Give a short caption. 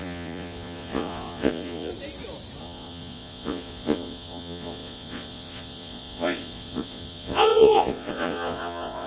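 Tennis balls struck by rackets in a doubles rally.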